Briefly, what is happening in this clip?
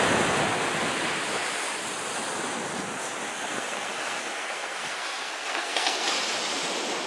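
Small sea waves breaking and washing up a beach.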